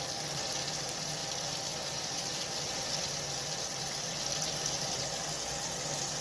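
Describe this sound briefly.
Whirlpool top-load washing machine filling.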